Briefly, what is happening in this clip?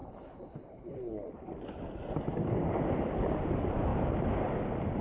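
Surf breaking over and around a sit-on-top fishing kayak.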